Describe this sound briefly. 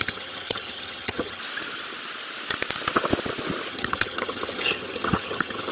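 Knife splitting and working small sticks of kindling on a rock: irregular sharp knocks and wood cracks.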